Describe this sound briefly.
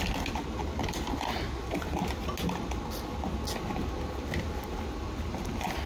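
Stiff electrical wires being bent and pushed into a plastic electrical box, making irregular light clicks and taps.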